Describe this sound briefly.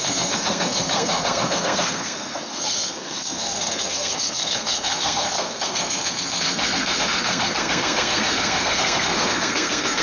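Excavator-mounted hydraulic breaker hammering rapidly on the concrete of an overpass, over the running diesel engines of the demolition excavators.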